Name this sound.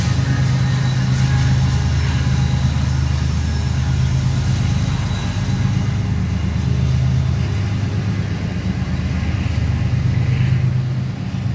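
vehicle engine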